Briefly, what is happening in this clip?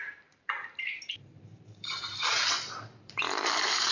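Slime squirting out of the necks of squeezed balloons into a glass dish.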